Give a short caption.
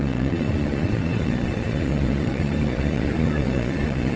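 Steady jet aircraft noise on an airport apron: a continuous low rumble and hiss from parked airliners.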